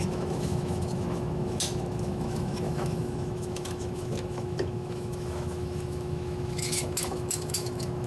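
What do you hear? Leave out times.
The plastic EVAP canister vent solenoid assembly being fitted back into place under the car by hand: scattered clicks, knocks and rubs of plastic against metal.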